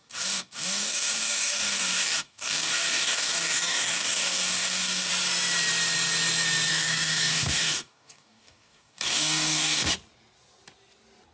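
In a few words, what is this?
cordless drill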